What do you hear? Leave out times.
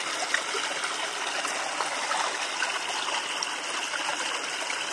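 Shallow stream running steadily, a soft continuous rush of water.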